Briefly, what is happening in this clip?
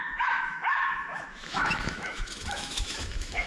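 Dog barking in bouts of several quick barks.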